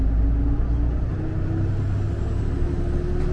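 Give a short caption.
A vehicle engine running with a heavy low rumble, its pitch rising slowly and steadily as it speeds up.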